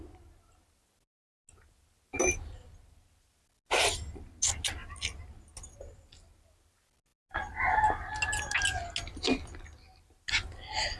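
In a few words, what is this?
rooster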